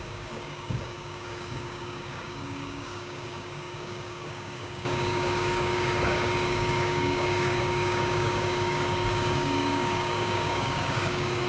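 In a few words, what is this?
vacuum cleaner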